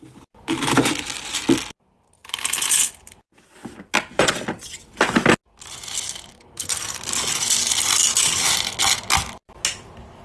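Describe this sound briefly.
Hard wax beads poured into the empty stainless-steel pot of a Mylee wax warmer, rattling and clinking against the metal in many short bursts.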